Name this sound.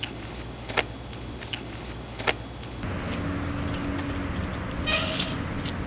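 outdoor rumble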